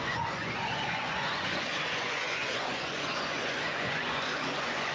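Several electric brushless RC off-road buggies racing on a dirt track: a high-pitched motor whine mixed with the rush of the cars, swelling and fading as they pass.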